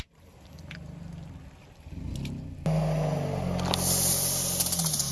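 Car engine running as the car creeps forward, its tyre pressing down on a plastic drink bottle. There is a sharp snap just after the start, and a hiss with crackles in the second half as the bottle is squeezed.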